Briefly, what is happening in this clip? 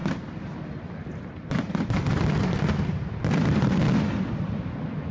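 Fireworks barrage: a rapid run of bursting shells and sharp cracking reports over a continuous rumble.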